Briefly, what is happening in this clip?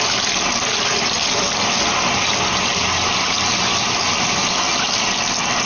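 Handheld shower sprayer running steadily, water splashing onto a wet golden retriever and the bathtub, with a few faint knocks.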